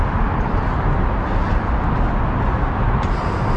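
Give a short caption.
Steady roar of heavy freeway traffic from Interstate 5, which runs directly beneath the park.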